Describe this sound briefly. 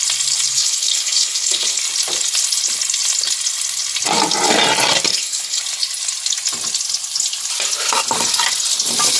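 Chopped onion and garlic sizzling in hot oil in a wok, stirred with a metal ladle that clicks and scrapes against the pan.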